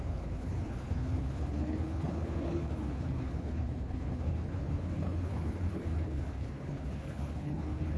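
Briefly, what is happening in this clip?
City road traffic: a steady rumble of cars and double-decker buses.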